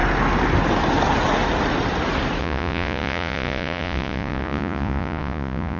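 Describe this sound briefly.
Small remote-control toy car driving across rough tarmac.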